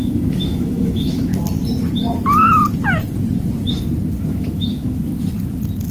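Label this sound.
kitten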